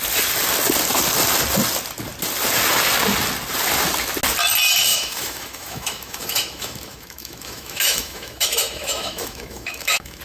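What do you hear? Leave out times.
Hands unpacking a cardboard box: knocks and scrapes of the box and its contents, rustling and crinkling of honeycomb kraft packing paper and tissue paper, and clinks of ceramic dishes being unwrapped.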